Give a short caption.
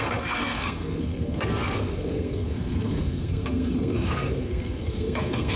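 Food sizzling on a hot flat-top griddle while a metal spatula scrapes and chops across the cooking surface, turning diced plant-based steak tips. The hiss is steady.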